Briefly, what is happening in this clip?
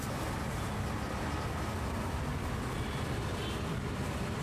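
Steady roadside traffic rumble with vehicle horns tooting briefly now and then.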